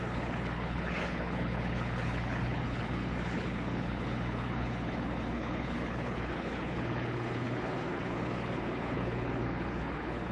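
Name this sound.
truck engine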